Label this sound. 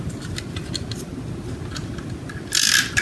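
tape runner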